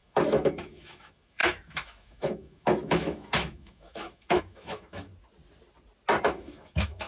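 Dishes and cupboards being handled in a small kitchen: an overhead cupboard door opening and closing, and crockery set down on the countertop, making a string of sharp knocks and clinks. The loudest knock comes near the end.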